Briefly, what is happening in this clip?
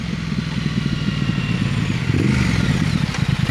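Triumph Thruxton RS's 1200cc parallel-twin engine through its stock road-legal exhaust, approaching and passing under way. The engine note grows steadily louder.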